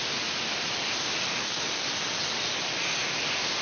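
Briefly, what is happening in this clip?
Dry ice blasting nozzle spraying a loud, steady hiss of compressed air and dry ice pellets against stainless steel, blasting off limescale.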